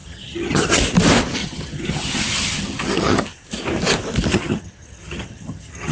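Miniature donkey pulling and chewing dry hay from a rubber feed tub: rustling and tearing of hay, loudest from about half a second in, then short irregular crunches of chewing.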